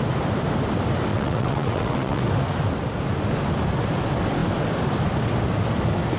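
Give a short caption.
Swollen mountain stream rushing steadily, with wind rumbling on the microphone.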